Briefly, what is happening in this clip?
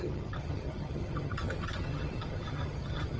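Scattered light clicks and taps of small objects being handled by hand, over a steady low rumble.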